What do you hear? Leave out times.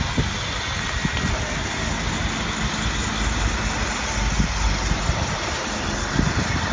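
Nissan forklift engine running steadily at low speed as the truck creeps along carrying a load.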